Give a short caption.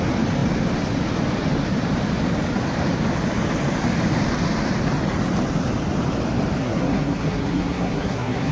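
Water rushing over the outflow weir of a spring-fed pond.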